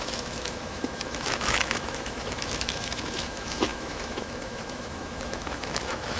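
Disposable plastic gloves crinkling and crisp fried chicken crackling as it is torn apart by hand, with scattered small clicks. There is a louder crackly tear about one and a half seconds in.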